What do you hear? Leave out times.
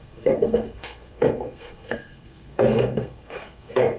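Axe blade levering a board off a wooden pallet: a string of irregular creaks, cracks and knocks from the wood and nails as it is worked loose little by little.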